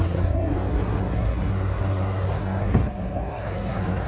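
Dense highway traffic passing below: a steady roar of tyres and engines from cars and tractor-trailers, with a truck's low engine drone that drops away a little after three seconds in. A brief thump about three seconds in.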